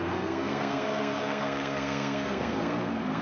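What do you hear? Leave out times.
Lifted mud-racing ATV engines revving hard, the pitch climbing and dropping back again and again as the machines are driven through a mud pit.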